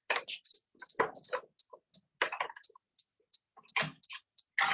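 A fuel injector being clamped in a steel bench vise: scattered metallic clicks and knocks as it is set in the jaws and the vise handle is worked, with a longer, louder clatter near the end. A faint, regular high-pitched tick repeats about three times a second.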